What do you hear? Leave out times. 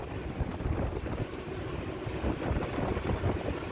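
Road rumble and wind noise from riding in an open-sided electric auto-rickshaw.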